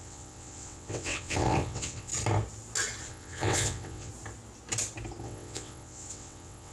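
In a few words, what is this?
rustling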